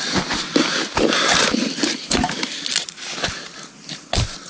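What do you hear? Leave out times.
A small hatchet splitting kindling sticks, giving several sharp wooden knocks.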